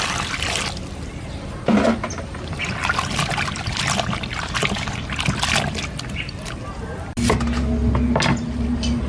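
Water pouring over cut bell peppers, carrot and onion in a steel pot, then hands swishing and rubbing the vegetables in the water, with splashes and knocks against the pot. A steady low hum comes in for a couple of seconds after the middle.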